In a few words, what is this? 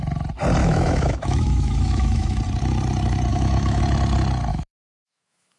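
parrot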